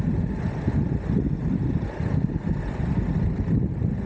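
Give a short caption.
Continuous low rumble of wind buffeting the microphone and wheels rolling on the road while riding an Exway Atlas Pro 4WD electric skateboard.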